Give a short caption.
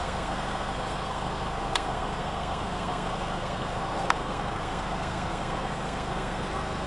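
A steady engine-like drone, like a motor idling, with about half a dozen sharp knocks at irregular intervals.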